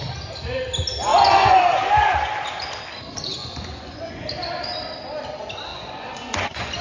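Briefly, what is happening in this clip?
Basketball game sound echoing in a sports hall.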